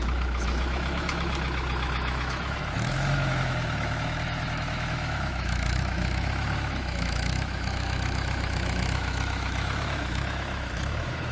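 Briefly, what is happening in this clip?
Diesel engine of a truck with a forklift mast mounted on its front, running continuously while the forklift works. Its engine note shifts in pitch several times as the revs change.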